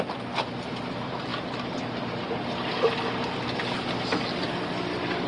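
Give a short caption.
Steady hum of aquarium equipment: pumps and air lines.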